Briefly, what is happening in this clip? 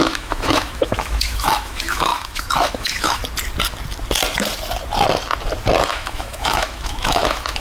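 Close-miked mouth sounds of someone biting and chewing a dry, crumbly green powder block.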